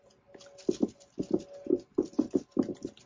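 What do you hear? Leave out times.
Plastic shrink wrap on a boxed iPad crinkling and crackling in short, irregular bursts as fingers press, pick and pull at it to get it off the box.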